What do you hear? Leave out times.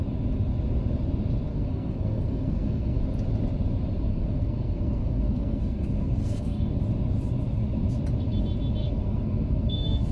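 Steady low rumble of a Mercedes-Benz W210 E320 driving slowly in city traffic, heard from inside the cabin.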